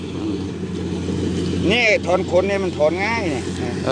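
A motor engine running with a steady low drone, with a man's voice talking over it in the second half.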